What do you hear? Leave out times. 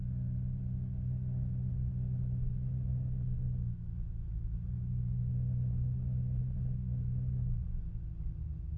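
Small boat's motor running under way over a low rumble of water and wind.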